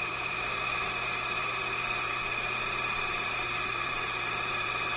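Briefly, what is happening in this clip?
Benchtop lathe spindle starting up to 1000 rpm.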